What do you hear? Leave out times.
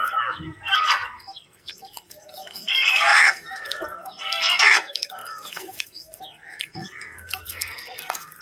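A flock of house crows cawing on and off, calls overlapping at irregular intervals.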